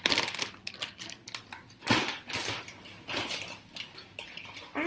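Quick clicks and clatter of small objects being handled. About four and a half seconds in, a steady held tone begins and carries on.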